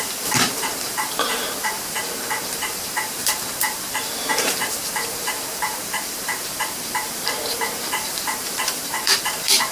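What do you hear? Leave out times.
Scattered sharp clicks and light knocks of small screws and a screwdriver at work on a mechanical calculator's end plate, a few much louder than the rest, over a faint regular ticking.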